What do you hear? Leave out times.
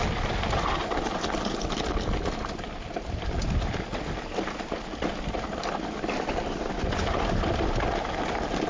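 Mountain bike riding fast down a rocky trail: a steady rumble of wind over the camera microphone and tyres on loose stones, broken by frequent rattles and knocks from the bike as it goes over rocks.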